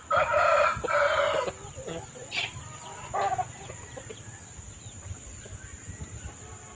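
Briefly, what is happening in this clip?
Gamefowl roosters crowing.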